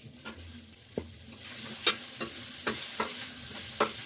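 Potato pieces tipped into hot oil and masala in a metal kadhai, sizzling, then stirred with a long metal spatula that knocks and scrapes against the pan in a run of sharp clicks. The sizzle grows louder from about one and a half seconds in.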